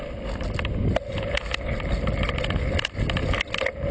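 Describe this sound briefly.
Mountain bike on Kenda tires rolling fast over a dirt trail: a steady rumble and rattle of tires and frame over the ground.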